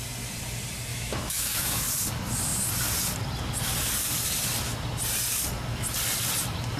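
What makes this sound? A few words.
garden hose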